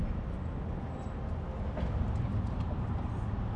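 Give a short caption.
City street traffic: about four cars drive past one after another, each swelling and fading, over a steady low rumble.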